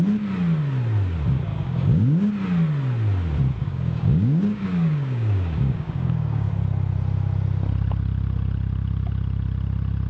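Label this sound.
car exhaust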